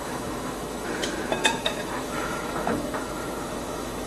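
Mostly near silence, with a few faint clinks and taps of a metal ladle against a saucepan and a glass bowl as a ladle of broth is poured into a thickening roux sauce and stirred in.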